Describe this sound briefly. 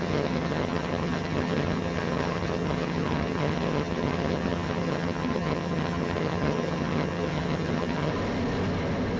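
Engine of a rail vehicle running steadily as it rolls along the track, a constant drone with steady hum tones mixed with running noise and no change in pace.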